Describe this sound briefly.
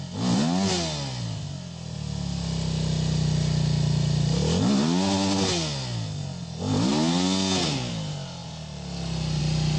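Enduro dirt bike engine revving hard in repeated bursts, each rev rising and falling, as the bike is worked up a steep, loose slope.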